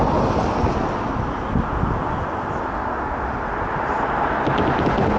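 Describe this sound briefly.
Siemens Nexas electric train approaching at low speed.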